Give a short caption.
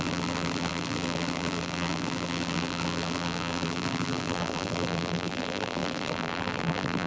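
Open-cockpit ultralight aircraft in flight: the engine drones steadily under heavy wind rush on the microphone.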